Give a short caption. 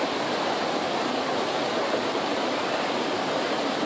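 Fast-flowing Himalayan river rushing steadily, an even wash of white-water noise with no breaks.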